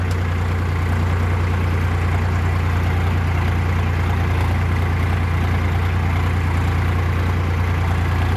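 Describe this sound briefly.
VST Shakti 9045 DI Viraaj XT tractor's diesel engine running steadily under load, heard close from the driver's seat, as it pulls a tine cultivator through the field.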